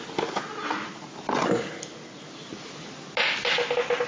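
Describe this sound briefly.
Scattered light knocks and clicks.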